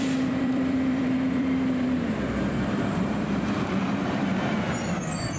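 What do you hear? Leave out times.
Automated side-loader garbage truck at work.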